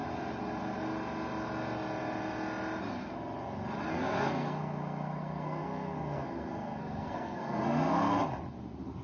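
Fifth-generation Chevrolet Camaro SS's 6.2-litre V8 idling, then revved twice. The first rev rises, holds steady for about two seconds and falls back. The second, near the end, is the loudest and cuts off suddenly.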